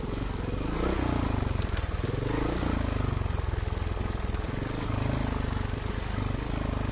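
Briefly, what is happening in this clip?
Trials motorcycle engine ridden slowly over rough ground.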